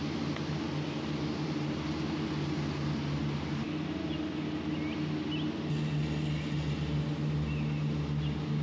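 A steady low mechanical hum, like a distant engine running, over outdoor background noise, with no distinct event standing out.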